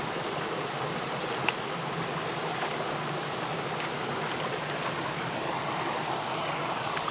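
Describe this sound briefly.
Steady rushing of a flowing stream, with a few sharp knocks or clicks now and then.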